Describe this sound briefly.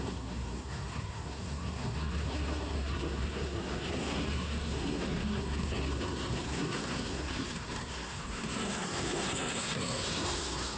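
Hornby HO clockwork Thomas toy locomotive running on the track under its wound spring, a steady mechanical running sound that swells and fades as the train circles the layout.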